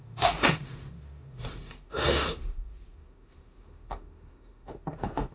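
A few short breathy noises from a man, then near the end a quick run of short scratchy graphite-pencil strokes on drawing paper.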